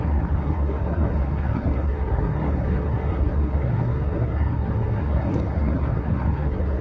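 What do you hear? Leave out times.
Truck engine and road noise heard from inside the cab while driving.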